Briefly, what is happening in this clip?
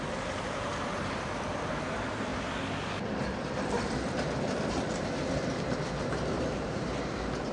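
Tatra T3-family trams running on street track: a steady rumble of steel wheels on rails.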